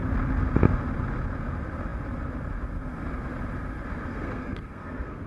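Motorcycle riding at speed: steady engine drone under wind rushing over the camera microphone, with a sharp knock about half a second in.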